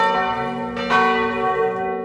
Rue Alphonse Foucault, Senonches, France - Senonches - Église Notre Dame
Senonches (Eure-et-Loir)
Église Notre Dame
volée Tutti - 3 cloches